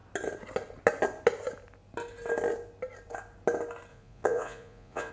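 Spoon knocking and scraping salad out of a hammered stainless-steel mixing bowl, the bowl ringing briefly with each knock; about a dozen irregular strikes.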